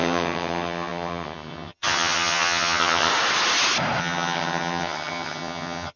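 F/A-18 fighter jet engines at full thrust during a carrier catapult launch, a loud steady noise. It cuts off abruptly about one and a half seconds in, then a second loud stretch of jet noise follows and changes near three and a half seconds in.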